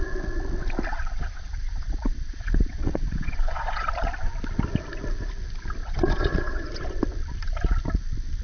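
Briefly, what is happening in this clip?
Underwater sound from a camera moving through water.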